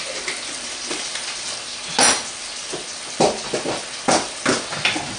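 Vegetable sauce of tomatoes, peppers, garlic and carrot sizzling in a skillet: a steady hiss with scattered pops and clicks, the sharpest about one and a half seconds in.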